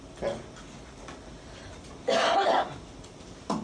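A person coughs once, loudly, about two and a half seconds in, with a shorter, fainter sound near the end.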